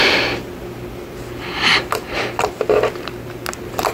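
White slime being pressed and kneaded by fingers: a soft wet squish at the start, then a scattered run of small sticky clicks and pops from about two seconds in.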